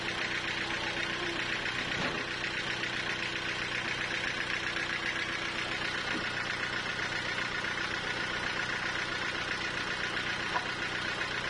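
Engine of a homemade band sawmill running steadily without load, a constant hum with a fast even beat.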